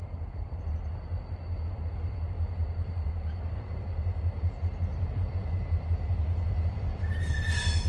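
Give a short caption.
CSX freight train's diesel locomotives running closer with a low rumble that grows steadily louder, loudest as they pass.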